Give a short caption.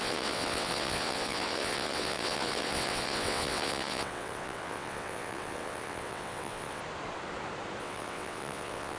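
Shallow rocky creek rushing over stones, a steady water noise that jumps in level at each cut.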